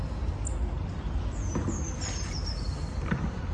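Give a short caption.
Many small birds chirping in short, repeated high calls throughout, over a steady low rumble of outdoor street ambience, with a few scattered clicks.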